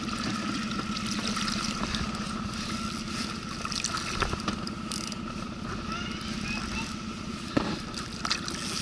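A hooked fish thrashing at the surface beside the boat: water splashing and trickling, with several short sharp splashes. Under it runs the steady low hum of the boat's idling motor.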